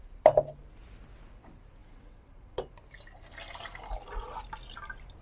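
Water poured from a plastic measuring jug into a small titanium camping pot, an uneven splashing pour for about two seconds in the second half. A sharp knock comes about half a second in.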